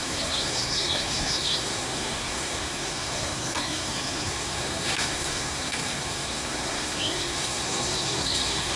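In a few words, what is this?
bird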